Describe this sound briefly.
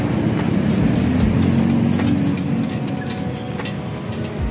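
Street traffic.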